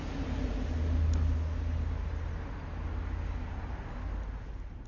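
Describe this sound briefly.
Road traffic.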